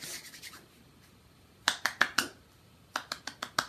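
Finger snaps: four sharp snaps about two seconds in, then a quicker run of about seven near the end.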